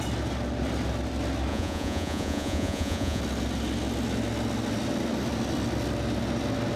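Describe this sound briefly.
Diesel freight locomotive running as it passes.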